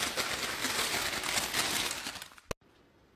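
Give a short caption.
Plastic bag crinkling and rustling continuously as a mini pig roots in it.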